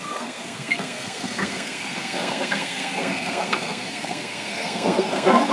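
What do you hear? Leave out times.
Driverless battery-carrying lawn mower running as it drives across grass.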